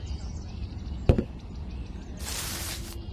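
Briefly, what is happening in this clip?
Hand-picking chili peppers from small plants.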